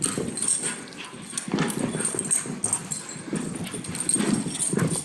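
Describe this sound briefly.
A Beagle mix and a Great Pyrenees puppy play-fighting: irregular scuffling, footfalls and clicks of paws on the rug and floor, mixed with the dogs' own play noises, in uneven bursts with short lulls.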